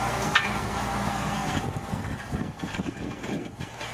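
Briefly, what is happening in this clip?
Heavy diesel truck engines running at idle, a steady low hum. The sound changes abruptly a few times.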